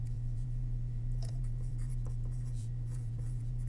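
Marker writing on paper: faint, irregular scratching strokes over a steady low electrical hum.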